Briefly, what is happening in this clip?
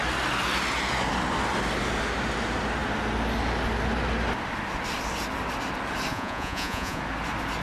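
Street traffic noise.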